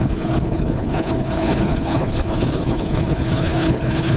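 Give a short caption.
Coal train approaching behind a BNSF EMD SD70ACE and a KCS GE ES44AC, the diesel locomotives running steadily as they draw near, with steady tones held over the engine sound.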